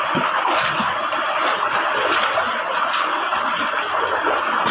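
Shallow, rocky mountain stream running steadily over stones, with a few small splashes from wading through it.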